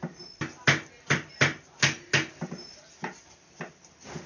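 Cleaver chopping garlic on a wooden chopping block: sharp knocks about three a second, turning lighter and more uneven after about two and a half seconds.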